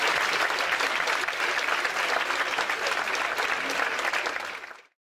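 Audience applauding, a dense, steady clapping that cuts off suddenly about four and a half seconds in.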